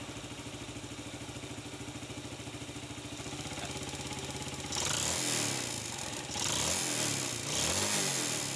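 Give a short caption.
Yamaha Vega ZR's single-cylinder four-stroke engine idling steadily.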